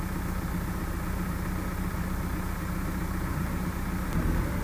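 Massey Ferguson 375 tractors' diesel engines running steadily with a low drone, swelling slightly about four seconds in.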